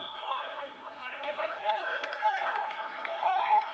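Players and spectators shouting calls at a football match, several voices overlapping, with a high steady whistle at the start that fades out within about a second.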